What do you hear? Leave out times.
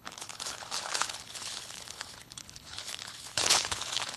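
Clear plastic packaging crinkling and rustling in irregular bursts as a strip of diamond-painting drill bags is unwrapped and handled.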